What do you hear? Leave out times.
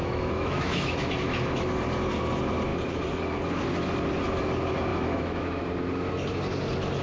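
Race kart engine running hard at racing pace, its pitch dropping and climbing again as it slows for corners and accelerates out. Short tyre squeals come through several of the corners.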